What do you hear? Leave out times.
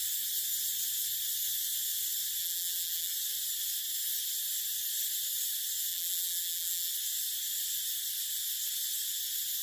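Steady, unbroken high-pitched insect chorus of forest cicadas or crickets.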